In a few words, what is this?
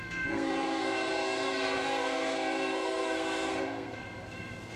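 train horn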